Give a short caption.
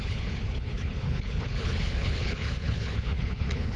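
Ferromex freight train's open hopper and gondola cars rolling past, their steel wheels on the rails making a steady, loud rolling noise.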